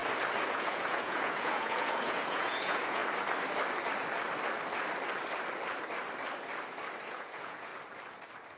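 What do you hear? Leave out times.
An audience giving a standing ovation.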